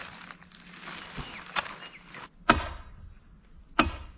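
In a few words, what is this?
plastic sheeting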